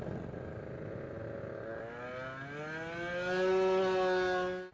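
Small motorcycle engine accelerating hard from the rider's seat, with wind noise. About halfway through, its pitch climbs steadily for a couple of seconds, then holds high and loud before cutting off suddenly near the end.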